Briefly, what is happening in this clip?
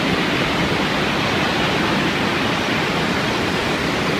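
Ocean surf breaking on a sandy beach: a steady, even rushing noise.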